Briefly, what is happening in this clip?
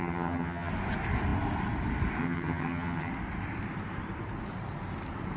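Road traffic going by.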